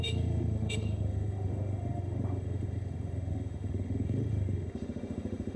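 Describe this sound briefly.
Cafe 150 motorcycle's 150 cc engine pulling away.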